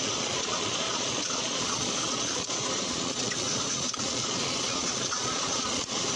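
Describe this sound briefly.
Prawn karahi sizzling and bubbling hard in an iron karahi wok over a high gas flame, a steady rushing hiss, with a ladle stirring and scraping it now and then.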